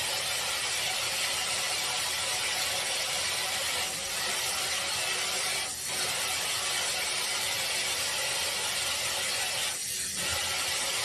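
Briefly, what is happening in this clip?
Water running steadily from a pull-down faucet sprayer into a stainless-steel sink as a small dog is rinsed.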